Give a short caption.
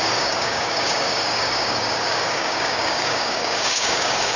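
Steady high-pitched drone of insects.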